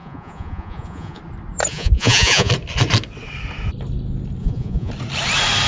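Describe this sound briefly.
Cordless drill driving screws through a sheet-metal ridge cap on a standing seam metal roof.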